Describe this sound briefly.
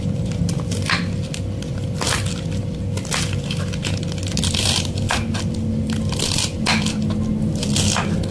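Kitchen knife chopping cabbage on a wooden cutting board: irregular sharp knocks of the blade on the board, with crinkling and tearing of the cabbage leaves as they are handled.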